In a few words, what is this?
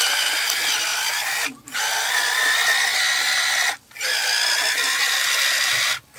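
toy excavator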